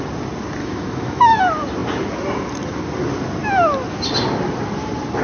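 An animal's short, high calls, each falling in pitch, three times about two seconds apart.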